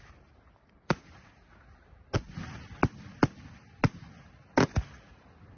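Aerial firework shells bursting: about eight sharp bangs at uneven spacing, two in quick succession near the end, with a hiss between them.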